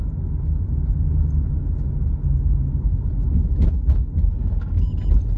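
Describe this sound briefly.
Car driving in city traffic: a steady low rumble of engine and road noise.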